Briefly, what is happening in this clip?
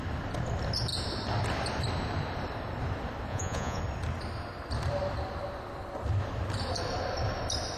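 Basketball game on a hardwood gym floor: the ball bouncing and thudding footsteps throughout, with several short, high sneaker squeaks, echoing in a large hall.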